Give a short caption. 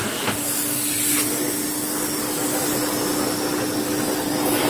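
Electrolux 87 vacuum cleaner running steadily, its motor humming under a rush of suction air, as a long bent crevice tool sucks dust out of a thick cloth vacuum bag. Occasional knocks and rustles come from the tool and the fabric being shifted about.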